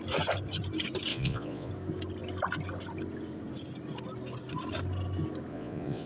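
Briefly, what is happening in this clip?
Seawater splashing and lapping against the wooden hull of a small outrigger boat.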